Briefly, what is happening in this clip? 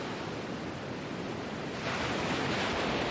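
Ocean waves breaking over a steady wash of surf.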